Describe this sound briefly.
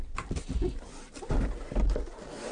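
Cardboard shipping case being handled and unpacked: irregular rubbing, scraping and knocks of cardboard as sealed card boxes are slid out and set down.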